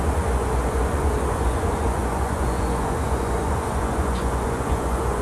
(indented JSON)
{
  "title": "a few kilometers west from the city of Lembork - train stopped",
  "date": "2014-08-14 22:15:00",
  "description": "binaural rec. the train stopped on a red light in the middle of a dark field. distant moan of traffic. dogs bawling into the night. one of the passengers listening to a radio.",
  "latitude": "54.52",
  "longitude": "17.69",
  "altitude": "16",
  "timezone": "Europe/Warsaw"
}